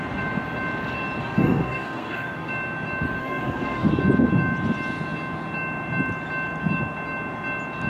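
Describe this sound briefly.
Union Pacific freight train of autorack cars rolling away on the rails: a steady low rumble of wheels with louder surges of clatter a few times, under a steady high-pitched tone that holds the whole time.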